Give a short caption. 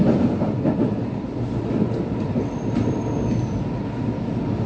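Cabin running noise of an SMRT C751B electric train in motion on the North–South Line.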